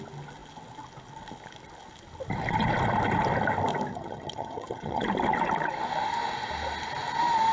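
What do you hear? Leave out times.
A scuba diver breathing underwater through a regulator.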